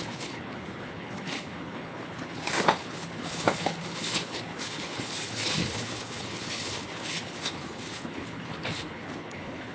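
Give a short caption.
Plastic packaging crinkling and small parts clicking and knocking as hammer drill accessories are handled.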